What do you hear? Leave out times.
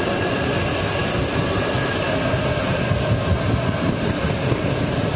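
Shanghai Metro electric train running past at close range: steady wheel-on-rail noise with whining tones that slide in pitch.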